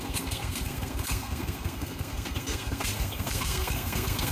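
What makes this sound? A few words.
dump truck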